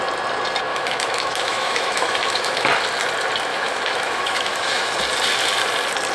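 Salted flounder fillets sizzling and crackling in hot oil as they are laid on a flat induction grill pan, with one sharp tap about two and a half seconds in.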